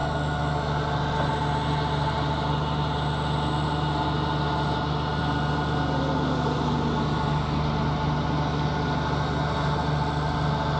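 Landini 19500 tractor's diesel engine running at constant speed, driving an Omas California 40 m³ feed-mixer wagon: a steady, unchanging low drone.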